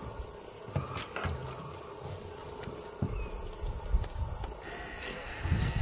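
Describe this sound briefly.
Steady high-pitched insect chorus, with scattered short bird calls.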